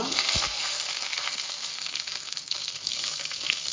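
Mustard seeds and dry red chillies sizzling in hot oil in a stainless-steel pan, the tempering stage of the dish, while a wooden spatula stirs. There is one soft knock about half a second in.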